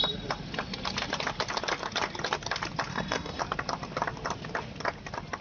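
A string of firecrackers going off, a rapid irregular run of sharp cracks, several a second.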